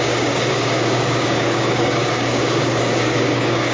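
Walk-in cooler evaporator fan running steadily: a constant rush of air with an even motor hum underneath.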